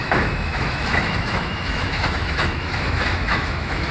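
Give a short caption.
R160 subway train rolling along an elevated steel track with a steady rumble, its wheels clacking irregularly over the rail joints.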